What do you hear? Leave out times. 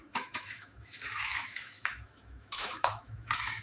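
Peanuts frying in hot oil in an iron kadhai, worked with a metal spatula: irregular scrapes and clinks of the spatula against the pan over a faint steady sizzle.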